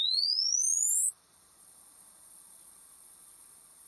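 SpectraFoo software signal generator playing a five-second linear sine sweep from 20 Hz to 20 kHz. A single pure tone at a steady level climbs from the upper midrange into the highest treble, its rise slowing as it goes. It cuts off sharply a little after two and a half seconds in.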